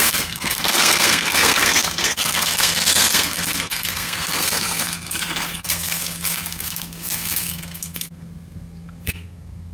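Clear plastic bags of LEGO bricks crinkling as they are torn open, and small plastic bricks clattering and rattling onto a wooden tabletop, for about nine seconds. A single sharp click about nine seconds in.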